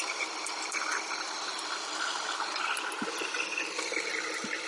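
Small gas canister backpacking stove burning under a metal pot, a faint steady hiss with a few light ticks.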